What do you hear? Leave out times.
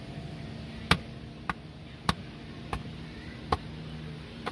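A motor vehicle passes close by.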